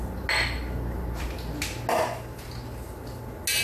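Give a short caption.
Two knocks.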